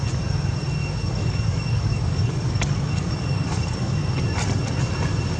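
Steady outdoor background noise: a continuous low rumble with a thin, steady high-pitched whine over it, and a couple of faint clicks about two and a half and four and a half seconds in.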